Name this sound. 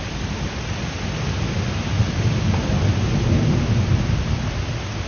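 thunderstorm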